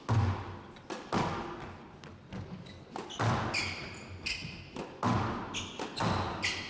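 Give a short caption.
Squash rally.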